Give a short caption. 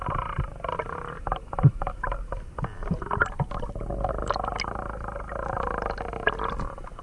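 Underwater sound picked up by a camera in its waterproof housing: a dense, muffled rumble of water with many sharp clicks and wavering, bending tones.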